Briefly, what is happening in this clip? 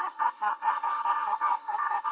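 Wild birds calling.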